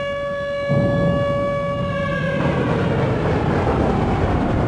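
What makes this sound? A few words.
siren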